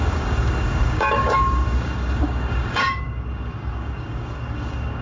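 Lodge cast iron Dutch oven lid being set onto the pot: two quick ringing metal clinks a little over a second in, then a single louder clank about three seconds in as the lid seats. A steady low rumble runs underneath.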